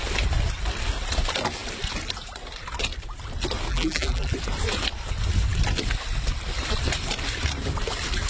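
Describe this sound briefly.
Wind rumbling on the microphone over sea noise aboard a small open boat, with irregular knocks and scrapes against the hull as a line is hauled in over the side.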